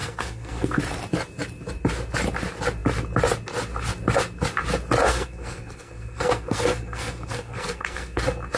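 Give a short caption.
A plastic spoon stirring and scraping a dry mix of flour and bird-feed pellets around a plastic basin: an irregular run of gritty scrapes and knocks.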